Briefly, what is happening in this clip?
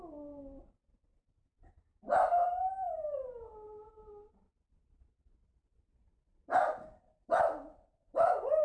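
Dog left home alone barking and howling in three bouts: each time a short bark or two runs into a long howl that slides down in pitch. These are the distress calls of a dog alone after its owner has left.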